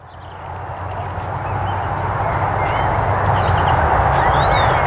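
Outdoor field ambience fading in from silence: a steady low rumble and an even hiss, with faint scattered bird chirps.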